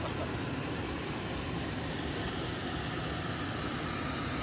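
Steady, even rush of water pouring over falls and rapids.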